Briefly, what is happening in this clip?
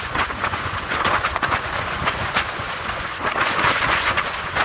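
Wind buffeting the microphone on a skiff under way, with the hull slapping and splashing through the chop in many quick, uneven knocks.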